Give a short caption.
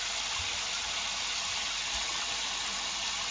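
Kitchen tap running steadily into a stainless steel bowl packed with dishes in a stainless steel sink, a constant splashing hiss.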